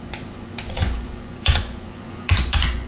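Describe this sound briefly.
Computer keyboard keys and mouse buttons clicking: about a dozen short taps at irregular gaps, a few of them with a dull knock.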